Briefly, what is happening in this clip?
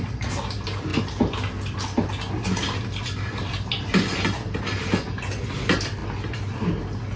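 Eating sounds: wet chewing and lip-smacking, with irregular short clicks, over a low steady hum.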